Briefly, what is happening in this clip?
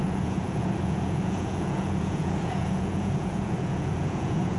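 R142 subway car running between stations.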